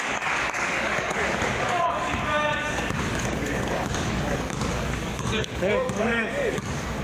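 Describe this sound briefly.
Basketball being dribbled and bounced on a hardwood gym floor, with players and spectators calling out during play.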